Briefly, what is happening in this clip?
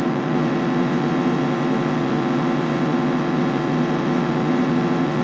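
Steady electrical mains hum, a buzz with many even overtones.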